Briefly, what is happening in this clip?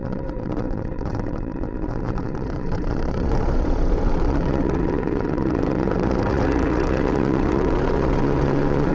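Motorcycle engine running under way, with wind rumble on a camera mounted low by the front wheel. The engine pulls harder.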